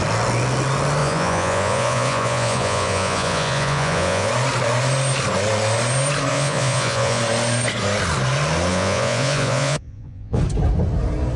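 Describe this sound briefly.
Minivan engines revving up and down over and over, under load, while front tires spin on pavement with a steady hiss of tire noise.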